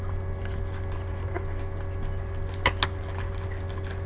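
Trading cards being handled: a few faint ticks and taps, two close together about three seconds in, over a steady low hum.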